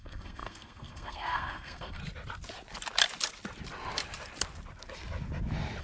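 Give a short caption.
Pointing dog panting.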